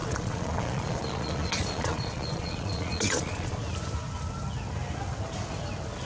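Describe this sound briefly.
Small shrimp and herbs cooking in a steaming wok: a steady low rumble with a few sharp clicks and knocks.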